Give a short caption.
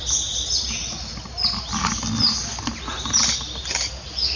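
Several birds chirping and calling at once, many short high-pitched notes overlapping throughout.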